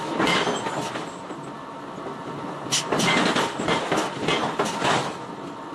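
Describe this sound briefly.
Hammer blows on hot iron being forged into bar.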